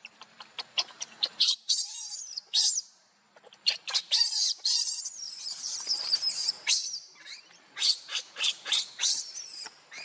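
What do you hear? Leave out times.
Baby monkey giving high-pitched, wavering distress squeals and screams while its mother holds it down.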